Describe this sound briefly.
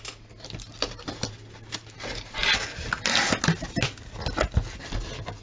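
Hands handling a cardboard mailer box and peeling off its clear packing tape: irregular crinkling, tearing and scraping of tape and cardboard.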